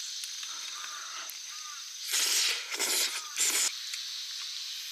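Steady chirring of insects in the background. Three short, loud, noisy bursts about two to four seconds in come from eating pasta with a fork off a metal camping plate.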